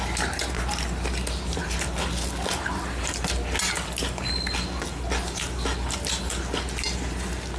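Fingers mixing rice and curry on stainless steel plates: scattered light clicks and scrapes against the metal, with one sharper click about three and a half seconds in, over a steady low hum.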